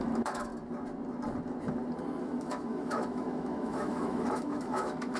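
Workshop dust extractor running with a steady motor hum, with scattered light knocks and scrapes over it.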